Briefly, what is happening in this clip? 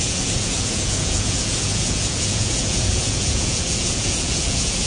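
Cicadas chorusing in the trees: a steady, high-pitched buzzing drone that never breaks, over a low rumble.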